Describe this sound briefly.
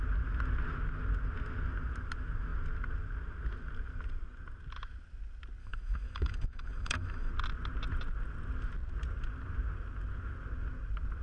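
Mountain bike riding down a bumpy dirt singletrack: wind buffeting the camera microphone.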